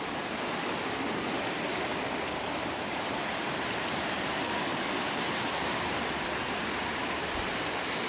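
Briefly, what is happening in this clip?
Steady, even rushing of ocean surf washing over rocks at the foot of sea cliffs.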